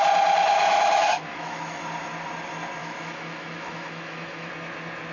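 MX-210V benchtop lathe boring a steel part with a carbide-insert boring bar: the cut gives a loud, steady, high-pitched squeal, the chatter of a flexing boring bar. About a second and a half in the squeal cuts off suddenly, leaving the lathe running with a quieter steady hum.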